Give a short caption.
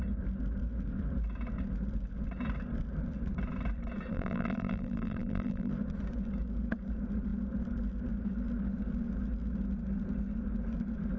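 Steady rolling noise of a bicycle ride picked up by a handlebar-level action camera: wind rumble on the microphone and a constant hum from the knobby front tyre on asphalt.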